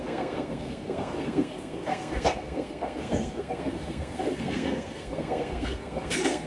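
Fajar Utama Yogyakarta passenger train running on the rails, heard inside its rear vestibule: a steady low rumble, with a few sharp clicks from the wheels over the track.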